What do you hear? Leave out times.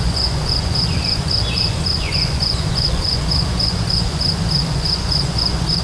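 Crickets chirping in a steady, even pulsed trill, with short bird chirps now and then over a low steady rumble.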